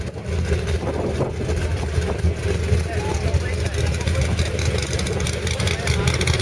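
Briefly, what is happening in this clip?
Baja trophy truck's engine idling with a steady low rumble while the truck rolls slowly.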